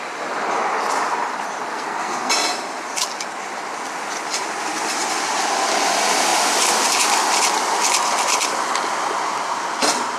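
Street traffic: a car or pickup passes close by, its tyre and engine noise swelling to its loudest about five and a half to seven and a half seconds in, with a quick run of sharp clicks as it goes by.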